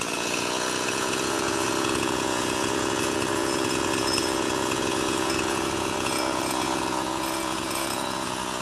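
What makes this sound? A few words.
chainsaw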